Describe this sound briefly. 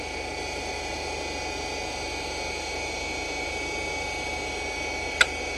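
Hitachi DK225A-14 2.5-inch two-platter hard drive (4464 rpm) running with a steady high whine.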